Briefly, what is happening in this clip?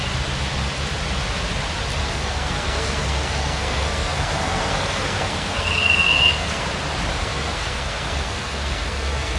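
060-EA1 electric locomotive shunting, a steady rushing hiss over a low hum from its running equipment.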